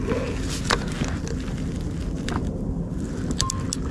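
A few sharp clicks from handling a conventional fishing reel: one about a second in, then a quick run of four or five near the end, over a low steady background hum.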